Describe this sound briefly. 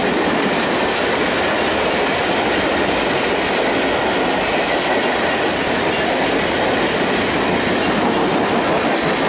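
Freight cars (high-sided gondolas) rolling past close by, wheels clattering steadily over the rail joints with a faint high wheel squeal above the rumble.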